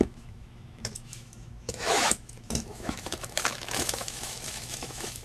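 Plastic shrink-wrap being torn and peeled off a cardboard trading-card box, with crinkling and a few sharp clicks; the loudest rip comes about one and a half seconds in, followed by scattered crinkling and rubbing.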